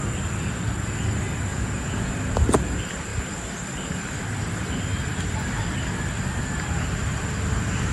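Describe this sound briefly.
Evening outdoor ambience: a steady high-pitched chorus of crickets and other insects over a low rumble, with faint scattered chirps.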